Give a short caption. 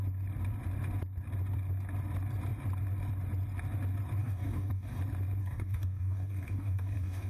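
Steady low rumble of wind and road vibration picked up by a GoPro Hero 2 mounted on a moving bicycle's seat post, with occasional light knocks from bumps in the path.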